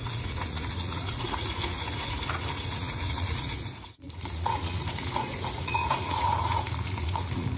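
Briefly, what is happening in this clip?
Tadka of ghee in a small steel pot on a gas burner.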